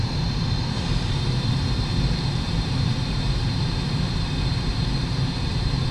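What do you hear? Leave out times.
Hot air rework station blowing steadily, a continuous whir with a thin high whine, as a small component beside a replacement MOSFET is reflowed onto its pads.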